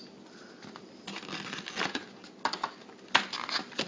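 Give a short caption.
Yu-Gi-Oh trading cards and foil booster-pack wrappers being handled.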